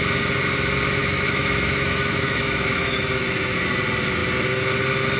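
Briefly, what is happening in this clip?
Vintage snowmobile's two-stroke engine running steadily at cruising speed, heard from the rider's seat.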